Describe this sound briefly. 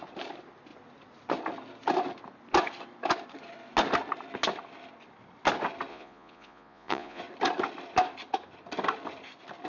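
Wing Chun wooden dummy being struck in a free-flow form.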